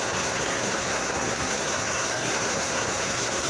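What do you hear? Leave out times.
Steady sloshing and swishing of floodwater as people wade through it knee-deep.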